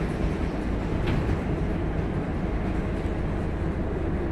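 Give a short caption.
Inside a moving Volvo single-decker bus: the diesel engine running steadily under way.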